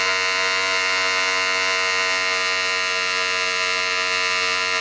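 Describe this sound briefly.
Electric hair clippers running, a steady buzz that holds constant without a break.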